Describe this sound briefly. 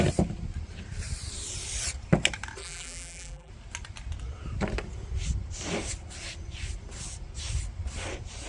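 Aerosol spray paint cans being shaken, the mixing ball rattling in quick clicks, with a few short hisses of paint sprayed onto wood.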